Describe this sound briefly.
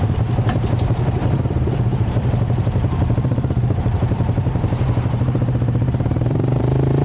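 Honda Monkey 125's single-cylinder four-stroke engine running while ridden in town traffic.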